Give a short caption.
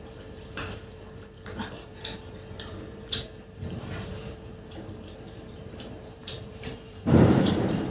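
Two people eating noodles with forks from plastic plates: slurping and chewing, with forks clicking against the plates.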